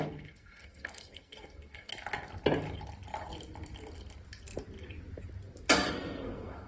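Milk tea being poured from an aluminium saucepan: faint dripping and trickling with a few light knocks of the pan. About five and a half seconds in, a louder splashing pour starts and tapers off.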